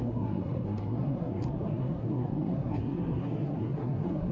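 Airliner cabin noise in flight: a steady, loud, low rushing of engines and airflow heard from inside the passenger cabin.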